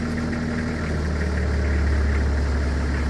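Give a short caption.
Vehicle engine idling steadily.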